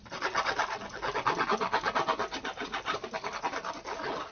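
A white pen scratching rapidly across black cardstock in fast back-and-forth zigzag strokes, drawing a scribble pattern on the card.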